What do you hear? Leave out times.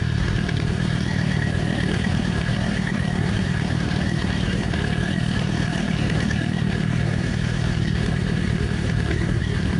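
2008 Suzuki GSX-R1000's inline-four engine idling steadily through a custom aftermarket exhaust, with no revving.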